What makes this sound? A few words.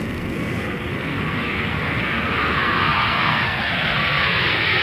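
vehicle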